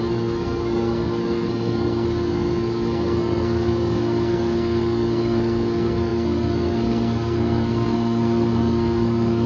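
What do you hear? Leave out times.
Electric motor and hydraulic pump of a scrap metal baler's hydraulic power unit running, a steady hum with a constant whine that holds the same pitch and level throughout.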